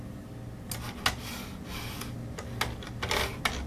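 Irregular clicks and taps of a computer mouse and keyboard, several in quick succession near the end, over a faint steady hum.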